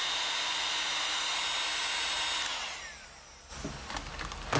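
Electric heat gun blowing steadily while shrinking heat-shrink tubing over a wire end, then switched off under three seconds in, its fan whine falling away. A few handling clicks and a knock near the end.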